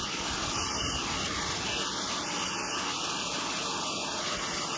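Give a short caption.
Horizontal trolley bandsaw mill running with its blade cutting lengthwise through a log: a steady, unbroken machine noise.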